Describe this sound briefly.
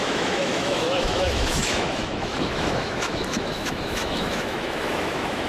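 Steady rush of fast river water running over rocks, with wind on the microphone. A few handling knocks come through.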